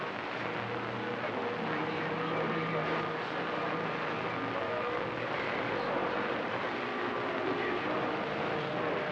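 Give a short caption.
CB radio receiver hissing with band static on an open channel between skip transmissions, with faint whistling tones drifting in and out.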